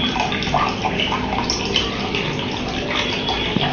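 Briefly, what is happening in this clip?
Steady trickling and splashing of water falling from the small spouts of a homemade aquarium waterfall into the tank, with many small drips and bubbles.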